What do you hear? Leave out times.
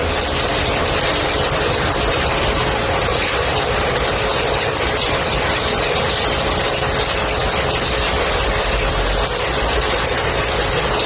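Aquarium filter running: a steady rush and splash of water returning into the tank, with a faint steady hum.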